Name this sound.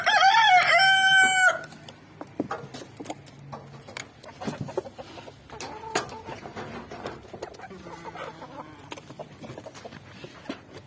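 chicken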